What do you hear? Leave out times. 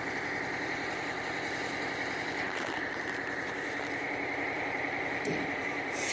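Big diesel engine of a heavy military truck (HEMTT) running steadily as it takes up a tow chain.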